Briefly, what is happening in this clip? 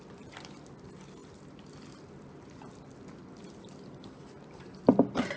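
Hands working a spice rub into raw chicken pieces in a stainless steel pan: faint, soft sounds of the meat being squeezed and turned, with scattered small clicks.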